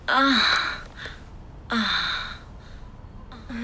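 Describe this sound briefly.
An elderly woman's breathy, straining vocal sounds without words, each with a short falling voiced note.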